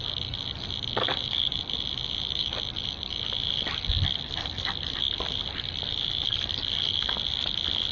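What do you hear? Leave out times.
A steady, high-pitched chorus of frogs, with scattered light clicks and taps.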